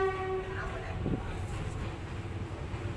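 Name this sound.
train horn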